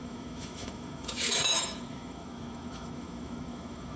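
A brief clatter and ringing clink of a kitchen utensil against a hard container, about one and a half seconds in, over quiet room tone with a faint steady hum.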